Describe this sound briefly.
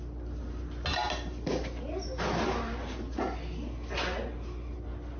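A small citronella candle container being handled and its lid taken off.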